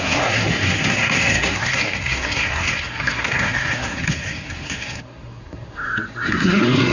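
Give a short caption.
Battery-powered toy train running along its track, its small motor giving a steady running noise.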